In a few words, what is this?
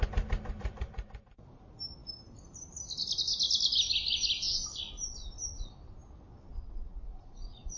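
engine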